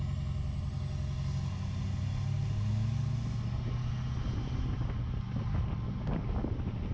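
Steady low rumble of road and wind noise from a boat towed on its trailer behind a pickup truck, heard from the boat itself. A faint whine rises through the first half, and scattered knocks and rattles come in the second half.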